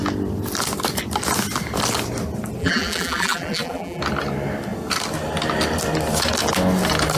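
Thin clear plastic bag crinkling and crackling as a wrapped plastic toy train body is handled and turned over in the hand, in irregular crackles.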